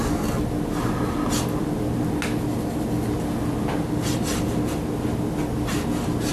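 Round paintbrush stroking a light watercolour wash onto watercolour paper: faint, scattered scratchy brush strokes over a low steady hum.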